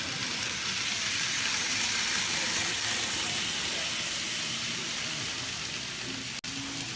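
N-gauge model of a Nose Electric Railway 5100 series train running along the layout track: a steady rushing hiss of wheels and motor that swells as the train passes, loudest about one and a half to two and a half seconds in, then eases off.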